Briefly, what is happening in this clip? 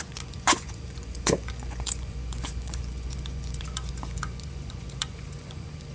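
Miniature schnauzer puppies lapping and licking water from a stainless steel bowl: irregular small wet clicks, a few of them louder.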